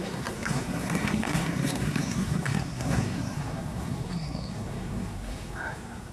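Inline skate wheels rolling on asphalt: a low, steady rumble with scattered sharp clicks and clacks as the skates strike the road, the rumble strongest in the middle.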